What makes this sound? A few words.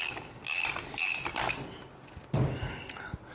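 ratchet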